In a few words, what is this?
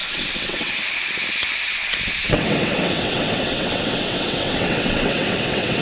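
frying food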